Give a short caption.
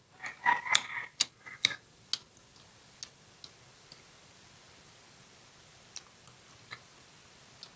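Close-up eating sounds.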